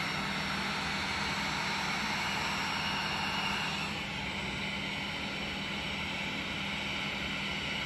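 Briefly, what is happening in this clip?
Wagner heat gun blowing steadily, its fan motor humming under the rush of hot air as it warms paint protection film to shape it into a door handle recess.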